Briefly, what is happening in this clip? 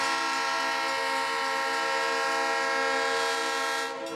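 Diesel locomotive air horn on an ex-Florida East Coast GP38-2 sounding the grade-crossing signal: two long blasts, a short one and a final long one, with a crossing bell ringing in the gaps. After the last blast the locomotives pass close by, engines running and wheels clacking over the rails.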